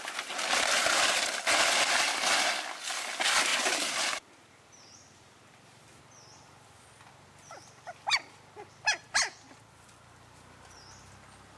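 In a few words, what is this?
footsteps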